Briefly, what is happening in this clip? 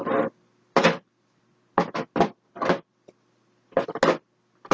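Makeup products and storage bins being handled and set down: irregular sharp knocks and clatters, some in quick runs of two or three.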